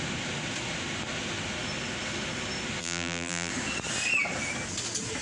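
Inside a moving bus: steady engine and road noise. About four seconds in there is a short wavering squeal with a few rattles and knocks.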